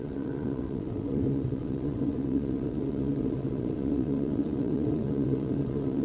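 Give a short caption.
Steady low hum and rumble that slowly grows louder.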